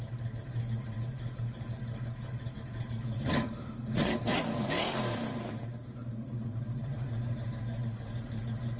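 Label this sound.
car exhaust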